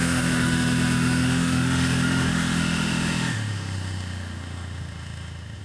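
Polaris Sportsman ATV engine running as the quad drives away, its sound fading steadily. About three and a half seconds in, the engine note suddenly turns duller.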